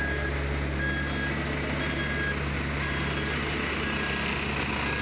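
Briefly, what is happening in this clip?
Diesel engines of heavy earthmoving machines running together.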